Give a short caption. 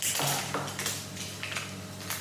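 A small cardboard toy box and its foil wrappers being handled and opened by hand: scattered light clicks and rustles, over a low steady hum.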